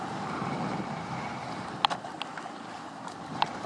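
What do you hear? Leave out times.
Water rushing along the hull of a Hobie 16 catamaran under sail, mixed with wind buffeting the microphone.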